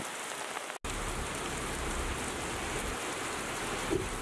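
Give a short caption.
Heavy rain pouring down on a wet city street, a steady hiss.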